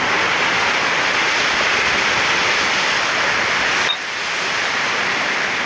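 Heavy ocean surf breaking and churning against the foot of a sea cliff: a steady rush of white water that drops off abruptly about four seconds in, then slowly builds again.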